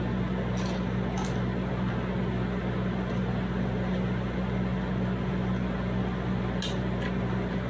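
A steady low mechanical hum, like a fan or appliance running in the room. Over it come a few faint, short crunches as tortilla chips are chewed, about half a second in and again near the end.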